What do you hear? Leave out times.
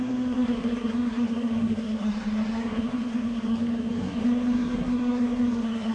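9-inch FPV quadcopter's brushless motors and propellers whirring under throttle.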